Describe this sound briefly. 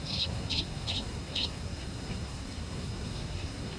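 Tree swallows twittering.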